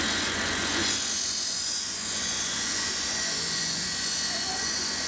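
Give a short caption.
Barshop bar-dressing grinder running while the steel rails of a Stihl chainsaw bar are ground against its wheel.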